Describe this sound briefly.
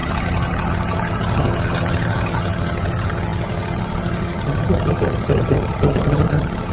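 The diesel engine of an old Ford 4500 backhoe, revived after sitting unused for years, running steadily at idle.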